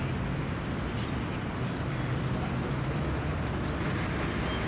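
Outdoor urban ambience at a construction site: a steady low hum of distant traffic and machinery, with a hiss that swells for about a second near the end.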